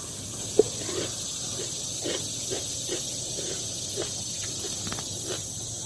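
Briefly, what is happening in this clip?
A person chewing a mouthful of raw green pepper.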